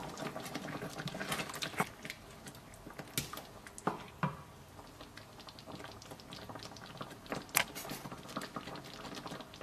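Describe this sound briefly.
Wooden spoon stirring a thick, creamy mushroom sauce in a non-stick frying pan: wet sloshing with small scrapes and taps against the pan.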